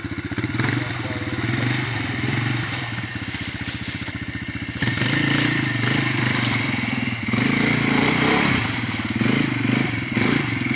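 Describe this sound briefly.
Arctic Cat DVX 250 quad's single-cylinder engine revving hard as it churns through mud and water.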